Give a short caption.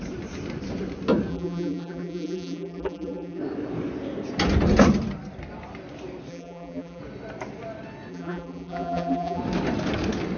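Indistinct talking inside an elevator cab.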